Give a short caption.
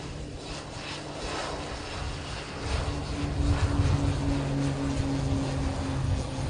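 Short 360's twin PT6A turboprop engines at takeoff power during the takeoff roll.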